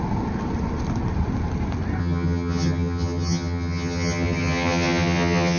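Small open fire of twigs and dry leaves crackling faintly with a few sharp snaps, under a steady rush of outdoor wind on the microphone that swells about five seconds in.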